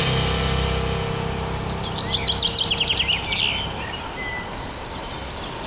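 A songbird sings one short trilled phrase of quick high notes stepping downward, about two seconds in, over a low steady hum. At the start, the ring of a note struck just before fades away.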